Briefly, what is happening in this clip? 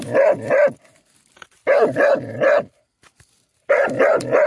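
Treeing Walker coonhound barking at a raccoon it has treed in a hollow stump, in rapid runs of four or five barks with short pauses between.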